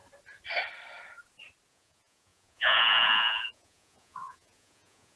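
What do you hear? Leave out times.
A person sighing out through the mouth as a relaxation breath.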